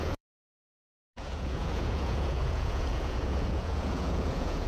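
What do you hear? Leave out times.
Steady drone of a sport-fishing boat's engines under the rush of the wake water and wind buffeting the microphone.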